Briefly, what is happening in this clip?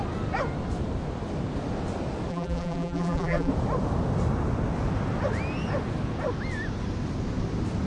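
Steady rush of surf and wind.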